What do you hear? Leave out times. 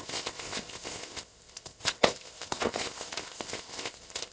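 Soft gym chalk being squeezed and crumbled in a bare hand: a dense, dry crunching and crackling of many small clicks as chunks break and powder falls.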